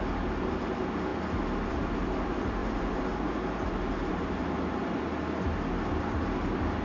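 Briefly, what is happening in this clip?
Steady, even background noise with no distinct events.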